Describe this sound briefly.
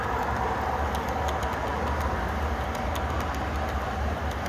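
Garden-scale model double-stack freight cars rolling across a track bridge: a steady rumble of wheels on rail, with many small irregular clicks.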